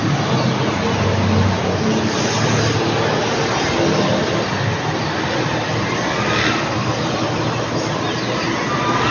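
Steady low rumble of road traffic, with a few faint short higher sounds on top of it.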